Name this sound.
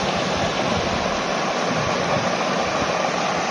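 stream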